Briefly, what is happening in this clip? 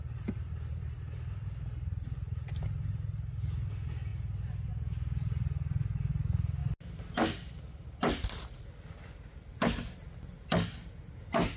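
Insects whine steadily and high throughout.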